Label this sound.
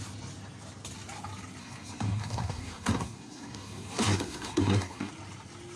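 washing machine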